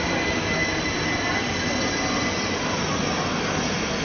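Southeastern Class 375 Electrostar electric multiple unit running past, a steady, even rumble and rush of the moving train. A thin high tone fades out after about a second and a half.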